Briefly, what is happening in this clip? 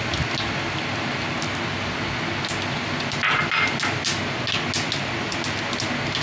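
Black mustard seeds starting to pop and crackle in hot oil in a pan: scattered sharp pops over a faint sizzle.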